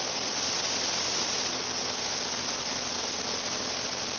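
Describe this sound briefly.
Piper Cherokee Arrow's piston engine and propeller running steadily in flight, heard from inside the cabin as an even drone under a strong, high hiss of airflow.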